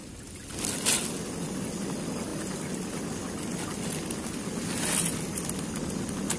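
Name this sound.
boiling water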